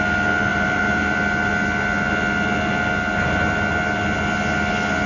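Steady whirring hum with a thin, constant whine over it, from the Koehler automated air release value analyzer running just after being switched on.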